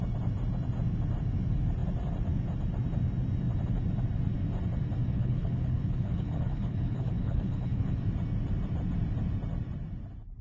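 Airliner cabin noise: a steady low rumble of jet engines and rushing air, dipping briefly near the end.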